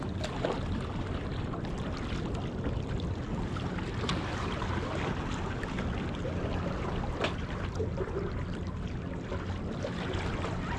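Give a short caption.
Wind buffeting the microphone and surf washing against the jetty, a steady rushing noise with scattered faint clicks and knocks.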